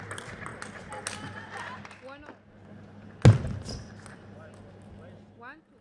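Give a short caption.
Table tennis rally.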